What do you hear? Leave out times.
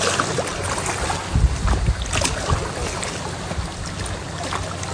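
Small boat out on the water: wind buffeting the microphone over water lapping and splashing around the hull.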